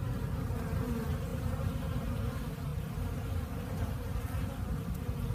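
Honeybees buzzing faintly as they fly in and out of the hive entrance on winter cleansing flights.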